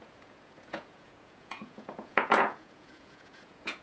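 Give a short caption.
Small hand tools clicking and tapping against an Asus K75VJ laptop's opened chassis and motherboard: scattered sharp ticks.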